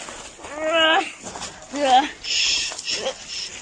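A young person's voice crying out in distress: short, high-pitched rising wails about a second apart, with a brief hissing breath a little past the middle.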